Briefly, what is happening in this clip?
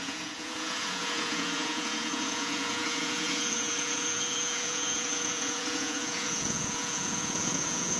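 Drill bit sharpener running steadily: a small electric motor's constant hum and whine under a grinding hiss.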